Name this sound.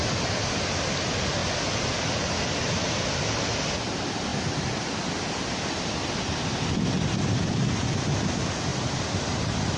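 stream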